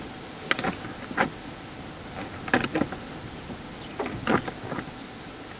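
Gemsbok (oryx) horns clacking together as two animals fight: about half a dozen sharp, irregular knocks, some in quick pairs.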